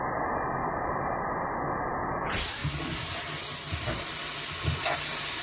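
A steady, muffled rushing noise, then an abrupt change about halfway to food sizzling in a hot pan, with a few knocks and a clink of a utensil against the pan near the end.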